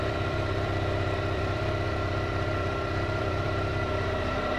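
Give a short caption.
2007 Honda ST1300's V4 engine starting and settling into a steady idle.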